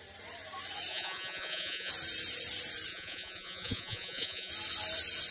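A loud, steady high-pitched buzzing hiss that starts about half a second in, with a thin whistling tone running through it.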